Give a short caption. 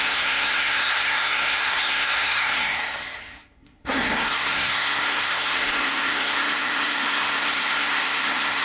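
Electric hand blender with a whisk attachment whipping powdered whipped-cream mix and milk in a tall plastic beaker until it thickens.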